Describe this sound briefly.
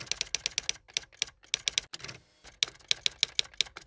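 Typewriter keys clacking in quick runs of keystrokes, with short pauses between the runs.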